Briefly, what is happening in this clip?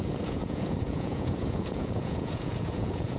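Motorcycle engine running steadily while riding over a rough, stony dirt track, with wind buffeting the microphone.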